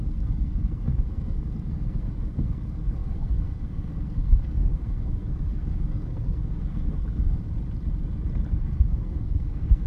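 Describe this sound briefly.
Steady low rumble of wind and lake water against a small boat.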